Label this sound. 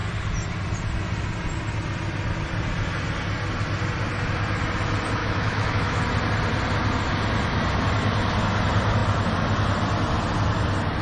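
engine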